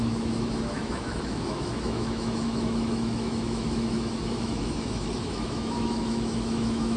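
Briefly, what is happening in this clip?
Hankyu 8300 series electric train standing at a station platform, its onboard equipment giving a steady drone with a low, even hum.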